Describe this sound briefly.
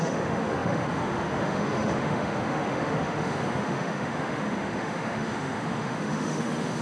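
Steady outdoor traffic noise with no distinct events.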